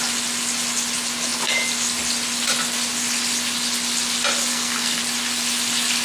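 Scallops frying in butter in a stainless steel skillet, a steady sizzle, with three sharp clicks of metal tongs against the pan as they are turned.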